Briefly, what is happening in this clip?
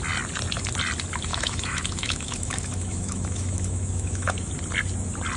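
Ducks dabbling and sifting through shallow muddy water with their bills: irregular wet splashing, slurping and dripping.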